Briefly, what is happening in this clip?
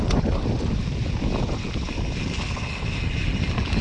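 Wind buffeting the camera microphone over the rumble of a Santa Cruz Hightower mountain bike rolling down a leaf-covered dirt trail, with a few sharp knocks and rattles from the bike over bumps.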